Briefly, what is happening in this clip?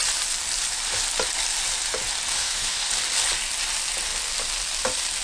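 Rice frying in a non-stick frying pan, sizzling steadily as a wooden spoon stirs it through, with a few sharp clicks of the spoon against the pan.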